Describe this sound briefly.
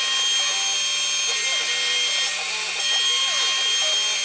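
CNC router milling aluminium plate with an end mill: a steady high spindle whine over a hiss of cutting and mist coolant, with a lower motor hum that wavers as the axes move.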